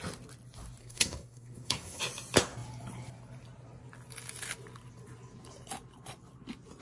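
Irregular sharp clicks and crunching, crinkling handling noises, two louder clicks about a second and a half apart near the start, over a steady low hum.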